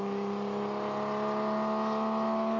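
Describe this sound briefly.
Race car engine under hard acceleration, its revs climbing steadily in one long pull.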